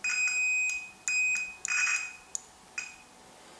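Multimeter continuity beeper sounding a steady high beep that cuts in and out several times, in irregular stretches of under a second, as the test probes slip on and off the wires of a 3D printer's endstop cable. The beep confirms the endstop wiring is continuous; the breaks come from unsteady probe contact, not from the cable.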